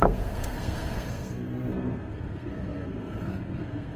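Street ambience: a steady rumble of road traffic, with one sharp knock about a quarter second in.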